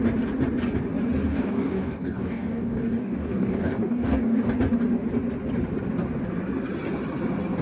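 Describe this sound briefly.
San Francisco cable car pulling away from a stop.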